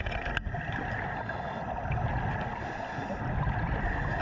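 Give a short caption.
Steady rush and gurgle of a diver's air supply and exhaust bubbles heard underwater.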